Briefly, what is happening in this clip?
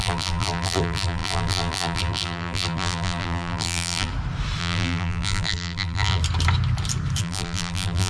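Hand socket ratchet clicking in quick runs as the driveshaft-to-pinion-yoke bolts on a rear differential are run down.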